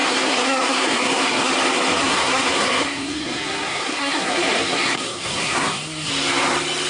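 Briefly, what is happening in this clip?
Compressed-air paint spray gun hissing as paint is sprayed onto a bare car body.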